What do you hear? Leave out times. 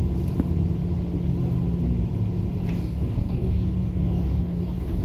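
Inside a moving SVARZ 6235 trolleybus: a steady low rumble of the running gear and road, with a constant low hum under it.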